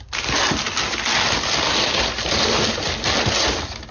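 Paper and cardboard packaging rustling and crinkling as it is handled, in irregular bursts of noise that start about a third of a second in and die down near the end.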